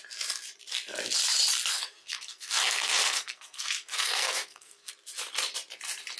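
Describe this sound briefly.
Foil wrapper of a Panini Mosaic trading-card pack being torn open and crinkled.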